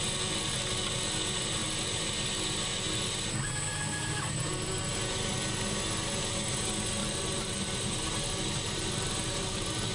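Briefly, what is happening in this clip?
9x20 benchtop lathe under CNC control, running steadily as the tool cuts 1215 free-machining steel, with a steady whine.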